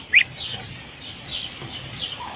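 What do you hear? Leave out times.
Young ducklings peeping while they feed: a run of short, high, repeated peeps.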